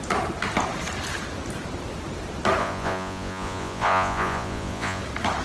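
A utensil knocking and scraping against a bowl as filling is scooped out: a scattered handful of short, faint clicks and knocks, the sharpest about a third and two-thirds of the way through.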